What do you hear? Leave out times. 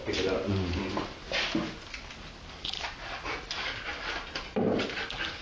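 Detection dog panting and sniffing as it works a room on a search, with a few sharp knocks.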